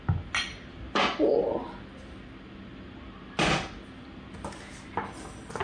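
Kitchenware being handled and set down: ceramic mugs, a stainless steel pot and a wooden chopping board knocking on the counter and hob. There are several sharp knocks, the loudest about half a second in and just before three and a half seconds in, with lighter knocks near the end.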